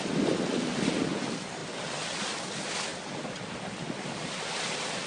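Wind buffeting the microphone over the rush of a moving boat's churning wake, rising and falling in gusts.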